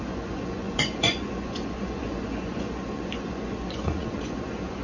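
A metal fork clinks twice against a ceramic plate about a second in as it is set down, followed by a few faint ticks.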